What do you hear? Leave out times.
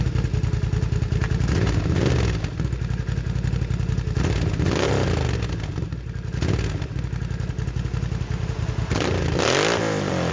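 Can-Am Renegade ATV engine running through its home-built custom exhaust, idling with about five quick blips of the throttle, each rising and falling back.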